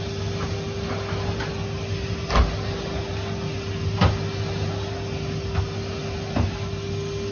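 Cylinder vacuum cleaner running steadily with a constant hum as its floor head is pushed over carpet. A few sharp knocks cut through, the loudest about two and three and a half seconds in.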